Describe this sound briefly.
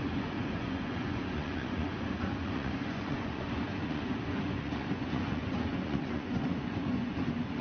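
Freight train of bogie hopper wagons rolling past at speed: a steady rumble and clatter of steel wheels on the rails.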